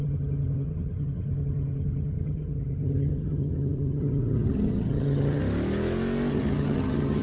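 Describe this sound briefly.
Factory Five Cobra replica's V8 engine under way: running steadily.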